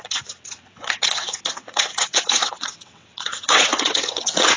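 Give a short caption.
Crinkling and crackling of something being handled close to the microphone, in dense irregular bursts.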